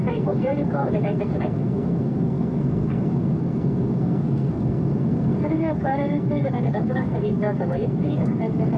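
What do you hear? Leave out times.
Steady low roar of a jet airliner's cabin in flight.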